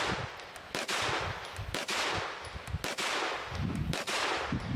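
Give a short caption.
Ruger PC Charger 9mm pistol firing in slow, steady single shots.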